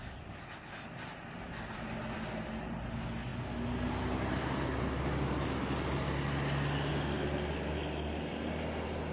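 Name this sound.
bus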